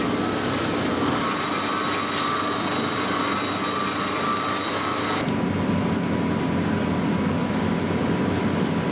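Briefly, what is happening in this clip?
Foundation-drilling rig machinery running.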